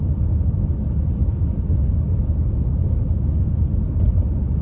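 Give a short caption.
A car driving on a wet road, heard from inside the cabin: a steady low rumble of tyres and engine.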